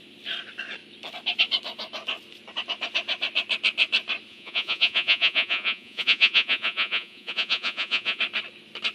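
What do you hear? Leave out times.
Great blue heron nestling begging.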